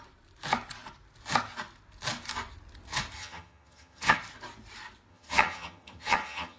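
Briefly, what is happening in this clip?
Kitchen knife slicing spring onion greens on a wooden cutting board.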